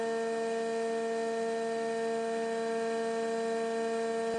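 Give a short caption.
Woodworking combination machine with a slot-mortising attachment starting up and running with a steady hum.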